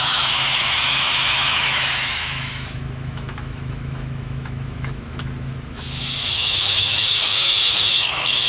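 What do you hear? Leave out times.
Multiplaz 3500 plasma torch hissing steadily as it brazes brass into a cracked cast-iron band saw casting.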